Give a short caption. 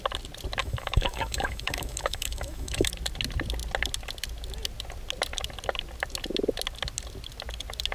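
Underwater sound picked up by a camera submerged in moving water: a low rumble with many irregular clicks and ticks and a few short gurgles.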